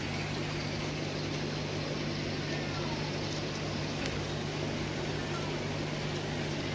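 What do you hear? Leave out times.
Steady low hum of aquarium air pumps and filters running.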